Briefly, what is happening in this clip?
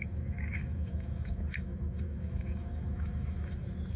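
Forest ambience: a steady high-pitched insect drone, with scattered bird chirps over a low rumble.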